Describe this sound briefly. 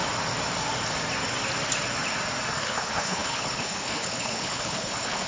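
Steady high-pitched insect drone over an even background hiss.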